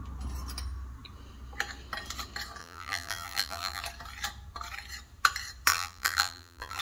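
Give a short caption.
Metal spoon stirring a watery chilli-powder mix in a small ceramic bowl, with faint, irregular clinks and scrapes against the bowl.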